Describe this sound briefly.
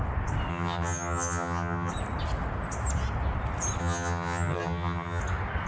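Outdoor ambience: small birds chirping, many short, quick high calls scattered throughout, over a steady low hum.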